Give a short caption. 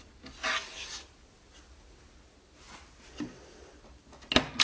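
Plywood rubbing and scraping softly a few times.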